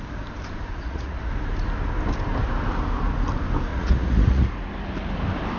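Road traffic: a car passes close, swelling through the middle and falling away sharply a little after halfway, over a steady low rumble of traffic.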